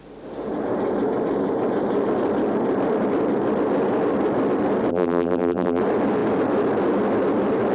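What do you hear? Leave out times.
Steady, loud engine-room noise of a large B&W two-stroke marine diesel engine running.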